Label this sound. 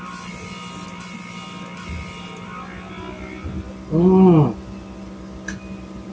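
machine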